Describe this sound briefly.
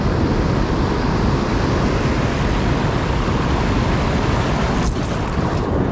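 Steady rushing noise of wind and moving water, with wind buffeting the microphone.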